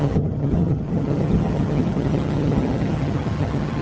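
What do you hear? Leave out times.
Heavy rain with thunder from a lightning strike.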